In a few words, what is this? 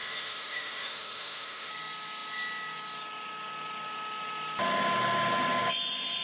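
power tools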